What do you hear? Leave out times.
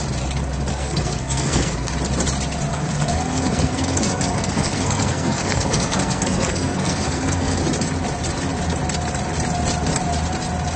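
Lada Niva driving slowly over a rutted dirt track, heard from inside the cabin: the engine's low steady drone with scattered knocks and rattles from the body over bumps.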